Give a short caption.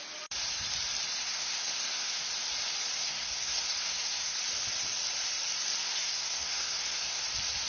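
Waterfall spray and falling water heard from right beneath the falls.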